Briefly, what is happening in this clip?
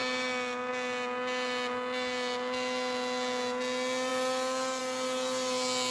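Snowmobile engine holding a steady high-revving note as the sled skims across open water, growing louder.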